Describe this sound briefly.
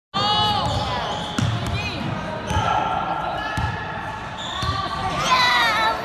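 Basketball bouncing on a hardwood gym floor at irregular intervals, with players' voices echoing in the large hall.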